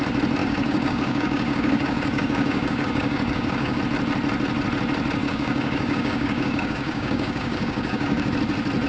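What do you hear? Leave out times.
Metal lathe turning a flat bar held in a four-jaw chuck: an interrupted cut, with the tool clattering as it strikes the bar's flat sides on every turn over the steady running of the machine.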